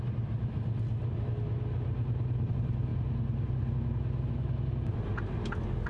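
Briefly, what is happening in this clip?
Mercedes Actros truck's diesel engine running at low speed, a steady low drone heard from inside the cab.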